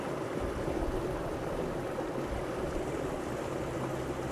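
Shallow stream water rushing steadily over stones.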